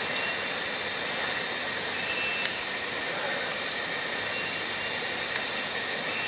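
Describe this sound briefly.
Steady chorus of rainforest insects, a continuous high-pitched drone, with a few faint short high notes over it.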